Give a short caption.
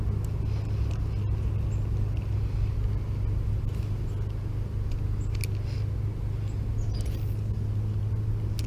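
Steady low outdoor rumble.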